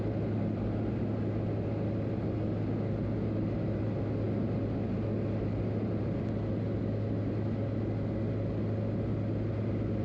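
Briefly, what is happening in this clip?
Steady drone of a high-wing light aircraft's engine and propeller heard from inside the cabin, dominated by a strong low hum.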